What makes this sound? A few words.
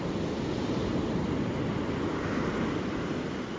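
ocean waves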